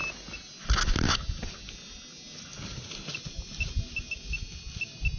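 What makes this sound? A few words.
pinpointer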